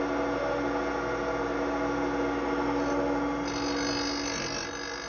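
Bench grinder running with a steady whine; about three and a half seconds in a steel cutter knife is pressed to the wheel, adding a high grinding hiss.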